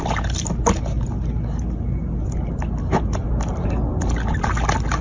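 Corgi puppy splashing and biting at water in a small plastic tub, with irregular splashes, slurps and clicks.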